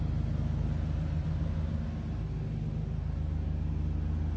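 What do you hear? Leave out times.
Steady engine hum of a gas pressure washer running.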